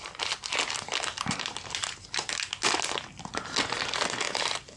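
Thin translucent plastic packaging bag crinkling as it is handled and opened, a run of irregular crackles with the loudest flurry about three seconds in.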